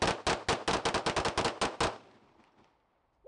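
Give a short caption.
Rapid gunfire.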